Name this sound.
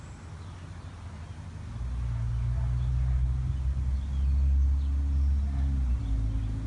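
engine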